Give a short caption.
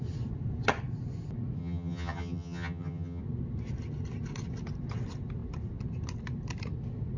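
Light scratching and scattered small clicks as a 3D puzzle model of a train carriage is handled and turned over in the hands.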